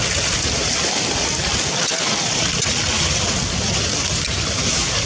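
Steady outdoor background noise with wind rumbling on the microphone, and three brief sharp clicks about two, three and four and a half seconds in.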